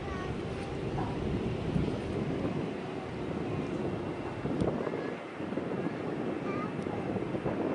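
Airbus A350-941 on final approach, its Rolls-Royce Trent XWB turbofans a steady distant rumble as it comes toward the camera, with wind gusting on the microphone.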